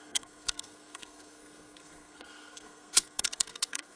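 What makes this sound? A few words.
sewing machine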